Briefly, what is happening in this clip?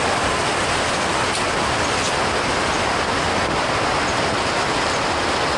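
Steady rustling hiss of wind moving through the forest trees.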